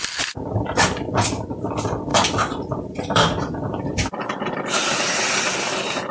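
Plastic clicks and knocks of a Keurig single-serve coffee maker being handled, its handle and lid lifted open and a coffee pod set in, the loudest knock a little before three and a half seconds in. Just after four and a half seconds in comes a short steady hiss.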